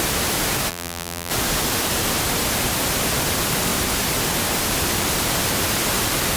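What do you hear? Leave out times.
Steady, even hiss like static, spread evenly from low to high pitch and unchanging in level, with no motor whine or grinding rhythm standing out. It starts abruptly just after the first moment.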